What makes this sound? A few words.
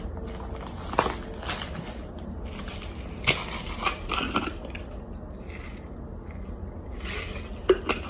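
chewing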